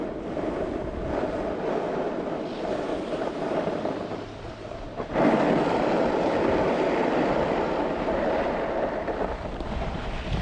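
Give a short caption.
Wind rushing over the microphone and the hiss of sliding fast over groomed snow on a downhill run.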